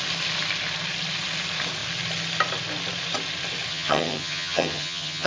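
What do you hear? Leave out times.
Chopped onion and tomato frying in hot oil with cumin seeds in a metal karahi.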